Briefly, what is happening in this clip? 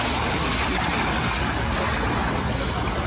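Steady rushing noise at an outdoor pool, with no distinct events.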